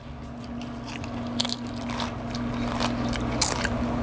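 Tortilla chip loaded with queso being bitten and chewed: a string of short crisp crunches over a steady low hum.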